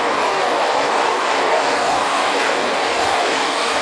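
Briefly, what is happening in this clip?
Express train coaches passing close at speed: a loud, steady rush of wheel and rail noise with occasional sharp clacks.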